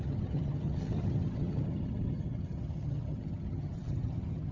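Open buggy driving over a sandy track: its engine runs steadily with a low drone, under a haze of tyre and wind noise.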